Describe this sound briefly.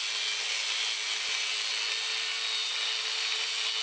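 Angle grinder with an abrasive cut-off disc cutting through the steel shell of a refrigerator compressor: a steady motor whine under harsh grinding hiss, the pitch wavering and sagging as the disc is pressed into the metal.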